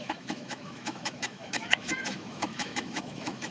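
Kitchen knife chopping lemongrass on a wooden cutting board: quick, even knocks of the blade on the board, about five a second.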